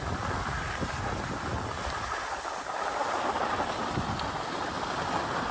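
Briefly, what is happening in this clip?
Skis hissing and scraping over groomed, packed snow on a downhill run, with wind buffeting the microphone.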